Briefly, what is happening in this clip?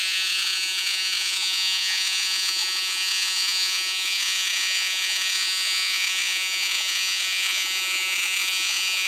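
ST-777 650 W electric sheep-shearing clipper running steadily as it cuts through a sheep's fleece. It gives a constant motor hum under a high blade whine, and the pitch sags slightly now and then as the comb loads up with wool.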